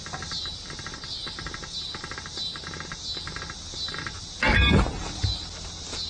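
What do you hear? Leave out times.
Scattered metallic clanks and thumps of heavy wrenches on a truck wheel's lug nut as a man stands and shifts his weight on them, with footsteps in dry grass.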